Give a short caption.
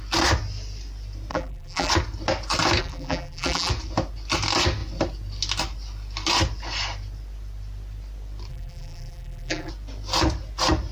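Knife chopping a red bell pepper on a cutting board.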